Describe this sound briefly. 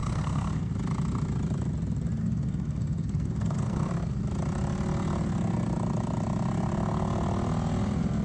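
Can-Am ATV engine running hard through mud, its pitch rising and falling as the throttle is worked.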